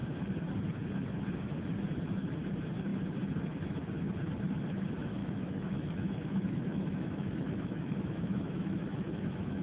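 Steady low hum and hiss inside a car cabin, the car's engine running at idle.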